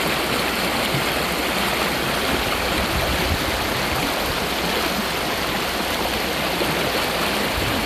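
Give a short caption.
Shallow mountain stream rushing and babbling over a cobble bed, a steady water noise.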